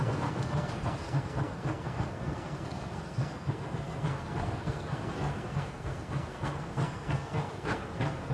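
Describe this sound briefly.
A 1927 Vulcan 0-4-0T steam tank locomotive working.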